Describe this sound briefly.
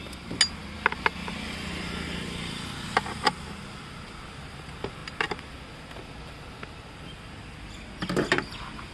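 Scattered clicks and knocks of hands handling the ECM unit and plastic fittings in a car's engine bay.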